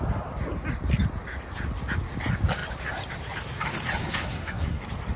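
Dogs barking and yipping in short, scattered calls as they run about, over a low rumble.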